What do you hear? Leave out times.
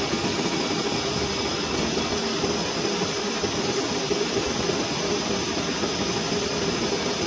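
Metal lathe turning a 1.4301 (304) stainless steel pipe: steady cutting noise with a held high whine and a lower hum.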